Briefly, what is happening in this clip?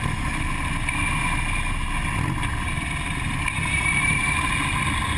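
Harley-Davidson police motorcycles' V-twin engines running steadily, heard from on board one of the bikes.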